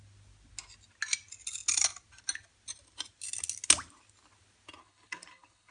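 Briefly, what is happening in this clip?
Scissors cutting a sheet of blue stained glass held under water.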